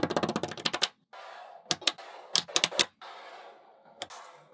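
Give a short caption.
Small magnetic balls clicking sharply as they snap together one after another.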